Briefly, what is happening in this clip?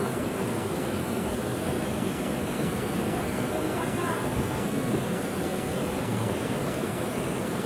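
Muddy floodwater rushing down a street in heavy rain: a loud, steady rush of water.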